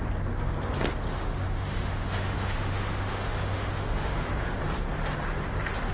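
Small hatchback's engine running at low speed as the car pulls slowly into a parking spot close by, a steady low hum, with wind rumbling on the microphone.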